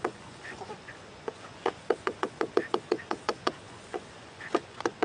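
Rapid, evenly spaced sharp knocks or clicks, about seven a second, in three short runs: one at the start, one about one and a half seconds in, and one about four and a half seconds in.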